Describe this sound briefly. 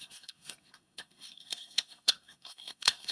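Origami paper being folded and pressed by hand: a continual run of crisp paper crackles and sharp little clicks as the creases are worked.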